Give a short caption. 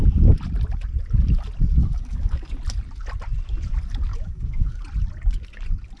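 Wind buffeting the microphone in uneven gusts, over small waves lapping against shoreline rocks.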